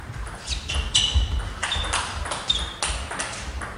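Table tennis rally: the celluloid ball clicking faintly off the bats and table several times, some hits with a short high ping, over a low hall rumble.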